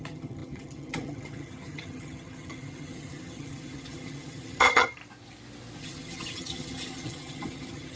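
Kitchen dishware sounds: a few light clinks and knocks of bowl and utensil as meat is scooped into a pan, then one short, loud clatter of dishes about halfway through. A steady low hum runs underneath.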